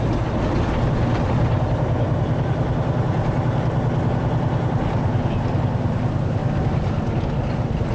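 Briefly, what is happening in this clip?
Semi truck's diesel engine running steadily as heard inside the cab while driving, a loud low drone.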